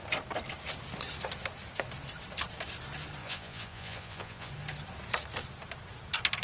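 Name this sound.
ratcheting wrench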